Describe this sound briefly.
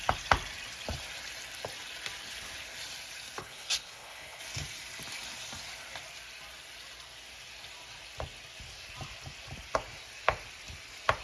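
Chicken and tomatoes sizzling in a nonstick pan while a wooden spatula presses and knocks against the pan, squashing the tomatoes.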